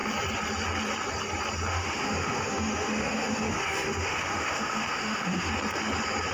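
Thick milk mixture bubbling in a nonstick pan as a spatula stirs and scrapes it, over a steady low hum.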